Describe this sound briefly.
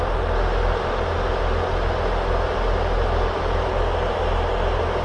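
Diesel train standing at the platform with its engine idling: a steady low hum and rumble.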